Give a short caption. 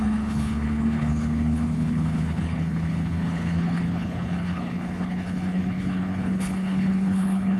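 Volkswagen 24-220 Worker box truck's diesel engine pulling past under load.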